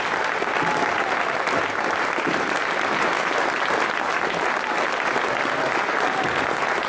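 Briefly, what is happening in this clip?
A large crowd applauding steadily at length, a dense patter of many hands clapping.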